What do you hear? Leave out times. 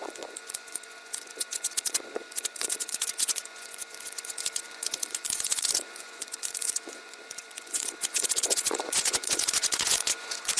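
A pointed hand tool scraping and scratching along a concrete sidewalk crack, digging out weeds, dirt and debris. It goes in bursts of quick strokes with short pauses between them.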